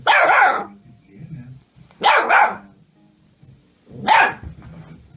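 Whippet puppy barking: one bark about a third of a second in, a quick pair just after two seconds, and one more a little after four seconds.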